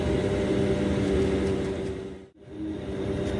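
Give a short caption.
Cabin drone of a SpiceJet Bombardier Q400's turboprop engines and six-blade propellers: a steady hum with a few constant tones over a rushing noise.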